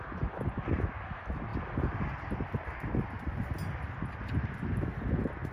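Hooves of a ridden horse thudding in deep sand as it moves around the pen, uneven muffled thuds about two to three a second.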